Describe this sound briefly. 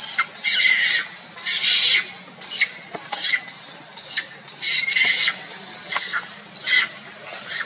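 Female long-tailed macaque screaming.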